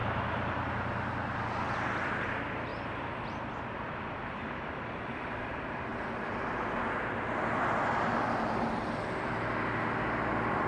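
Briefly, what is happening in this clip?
Road traffic going by.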